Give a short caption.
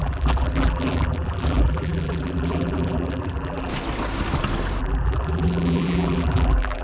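Jeep Gladiator engine revving up and down under load as it crawls through deep mud ruts, with its tyres churning the mud.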